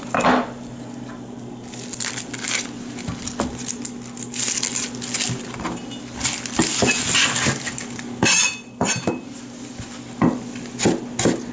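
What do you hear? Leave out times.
Chinese cleaver knocking on a plastic cutting board while onions are trimmed, halved and cut, with irregular chops.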